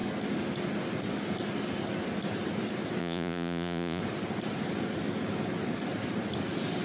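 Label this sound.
computer mouse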